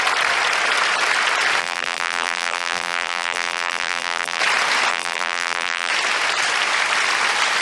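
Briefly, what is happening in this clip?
Sustained applause from a large crowd, an even steady clapping with no pauses.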